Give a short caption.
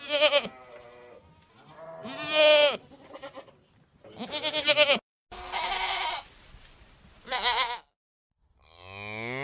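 A series of farm-animal calls: the tail of a rooster's crow.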